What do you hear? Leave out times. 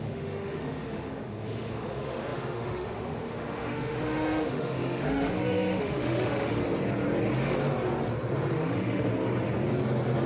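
A field of USRA limited modified dirt-track race cars running laps at speed.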